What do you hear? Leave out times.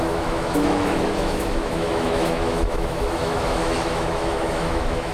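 ATR 42-500 turboprop's two Pratt & Whitney Canada PW127 engines running with their six-blade propellers turning: a steady drone of several even tones over a low rumble, as the airliner moves slowly on the ground.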